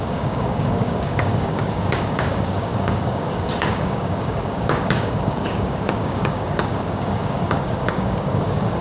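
Chalk tapping on a blackboard while writing: faint, irregular sharp clicks, a dozen or so, spaced unevenly.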